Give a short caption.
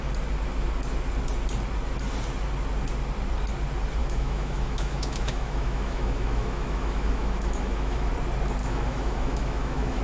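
Scattered light clicks of a computer mouse and keyboard, irregularly spaced, over a steady low hum.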